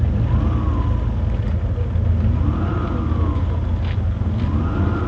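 Steady low vehicle engine rumble, with a faint tone that rises and falls about every two seconds, like a distant siren.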